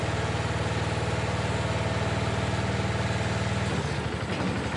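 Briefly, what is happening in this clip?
Briggs & Stratton rear engine of a Jacobsen Homelite lawn tractor running steadily at mid throttle, just after a warm start.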